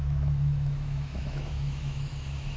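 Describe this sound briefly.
Small 12-volt fan running off a 12-volt battery and buzzing steadily, blowing hard.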